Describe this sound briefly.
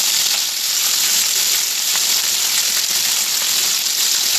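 Bacon frying in hot fat in a skillet: a steady sizzle.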